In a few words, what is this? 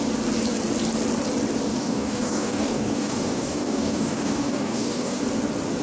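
running water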